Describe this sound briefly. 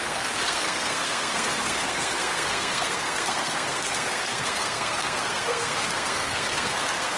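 Heavy rain falling steadily: a dense, even hiss with scattered sharper ticks of single drops.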